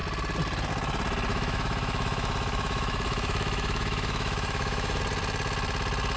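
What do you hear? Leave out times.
Small portable generator engine running steadily at an even speed, with a constant pitch and a fast, regular pulse.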